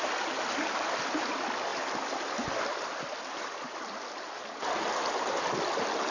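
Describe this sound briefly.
Small rocky mountain brook rushing over stones and logs.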